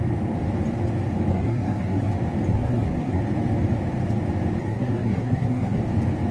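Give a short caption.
Combine harvester running while cutting, heard from inside the cab: a steady drone of engine and threshing machinery with a faint steady whine.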